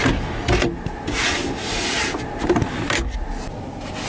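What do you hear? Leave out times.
A small electric motor of the power seat whirs steadily in the car cabin. Sharp clicks of buttons and switches break in now and then, along with the brushing rustle of a hand on the leather upholstery.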